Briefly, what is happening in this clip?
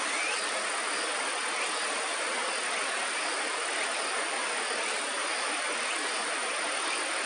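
Steady, even rushing noise of flowing river water, with a thin high steady tone above it.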